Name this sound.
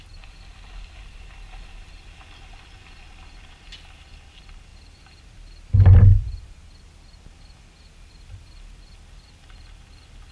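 seagull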